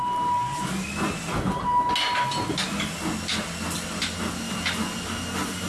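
Caravan mover's electric drive motors whirring as they drive the caravan's wheels. They start suddenly, rise in pitch over about the first second, then run steadily, with scattered clicks and knocks as the caravan rolls on the new dual jockey wheel.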